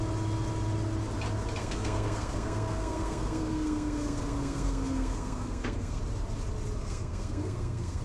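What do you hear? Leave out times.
A Bizon combine harvester running: a steady low engine drone with a whine from its drives.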